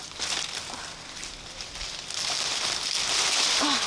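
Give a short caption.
Leafy guava branches rustling and crackling as they are handled and pulled.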